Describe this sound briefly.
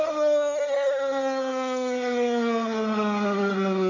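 Sentry 10V electromechanical outdoor warning siren giving a short blast.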